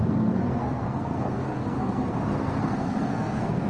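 Engine of a double-decker tour bus running as the bus drives past close by and moves away, a steady low drone that eases slightly after about a second, over street traffic noise.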